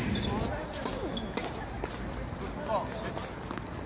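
Tennis ball knocks on a hard court, racket hits and bounces during play, with two sharp knocks about half a second apart around a second in.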